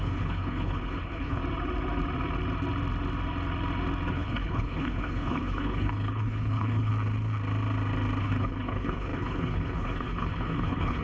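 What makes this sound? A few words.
ATV engine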